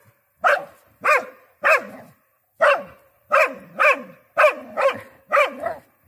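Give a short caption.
Thai Ridgeback dog barking repeatedly, alerting at a snake hidden in the weeds along a wall.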